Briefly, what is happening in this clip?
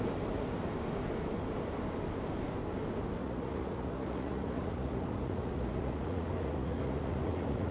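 1968 Chevelle Nomad wagon cruising on the road, heard from inside the cabin: a steady engine drone under even wind and road noise.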